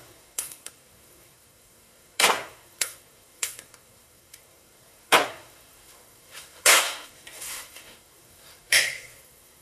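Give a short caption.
Hand tools and metal parts clinking and knocking on a bare diesel cylinder head during disassembly.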